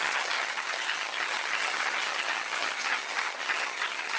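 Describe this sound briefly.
Audience applause.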